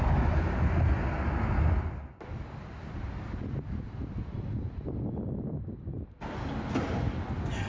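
Low road rumble inside a taxi's cabin for about two seconds, then a sudden drop to a quieter city background hiss, which turns louder and brighter for the last second or so.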